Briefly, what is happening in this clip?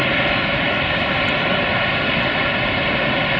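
Distant freight train hauled by an electric locomotive rolling along the line.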